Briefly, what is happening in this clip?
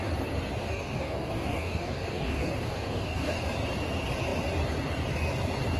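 Double-stack intermodal freight train's well cars rolling past.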